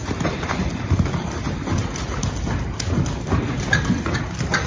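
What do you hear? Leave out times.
A horse's hooves on the soft sand footing of an indoor arena at a walk, a steady run of dull thuds and scuffs, mixed with a person's footsteps alongside.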